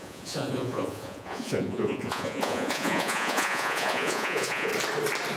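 Several people talking at once, their voices overlapping into indistinct chatter that thickens in the second half, with a few sharp knocks early on.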